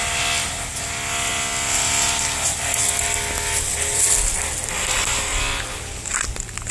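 A steady buzzing hum of a small motor, swelling and then fading over a few seconds, with a few sharp clicks near the end.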